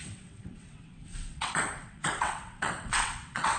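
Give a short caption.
Table tennis rally: the celluloid-type ball clicking sharply off the rubber-faced paddles and the tabletop.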